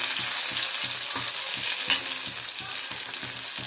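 Batter-coated cauliflower bajji deep-frying in hot oil, a steady sizzle. A few light clicks come from the slotted metal ladle turning the fritters in the pan.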